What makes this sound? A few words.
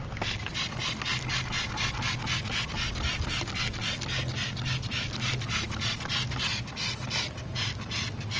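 spray bottle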